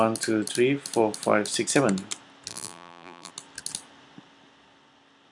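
Light, uneven clicks of computer keys, a handful of them spread over about two seconds after the counting stops.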